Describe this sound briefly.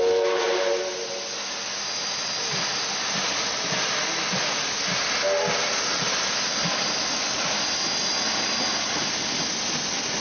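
Steam locomotive hissing loudly as steam escapes around its cylinders and wheels.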